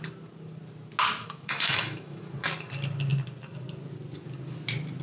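Sharp plastic clicks and knocks from PVC pipe fittings being handled during a ball valve replacement, a handful of separate strokes with the loudest about two seconds in, over a low steady hum.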